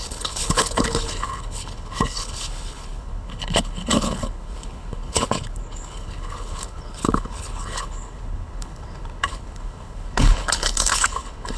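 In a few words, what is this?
hatchet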